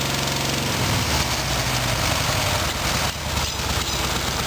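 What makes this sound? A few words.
motorcycle engine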